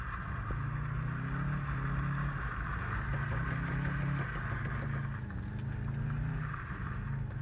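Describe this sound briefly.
Subaru WRX drift car's engine revving up and falling back again and again as the car slides sideways, with tires squealing through the slides.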